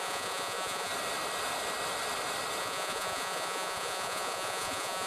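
858D hot air rework station handpiece blowing at its highest airflow setting while it heats toward a 300 °C set point. The air comes out as a steady, even rush.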